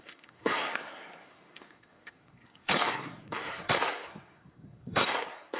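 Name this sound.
pistol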